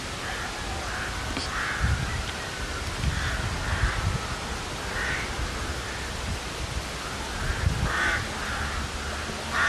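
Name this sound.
crow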